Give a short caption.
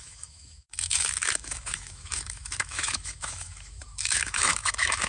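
Young bamboo shoots being snapped off and their husks torn, in a run of loud sharp cracks.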